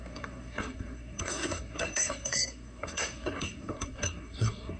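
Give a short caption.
Irregular clicks, knocks and light scrapes of hands and a small tool working on a quad roller skate's wheels and axle hardware.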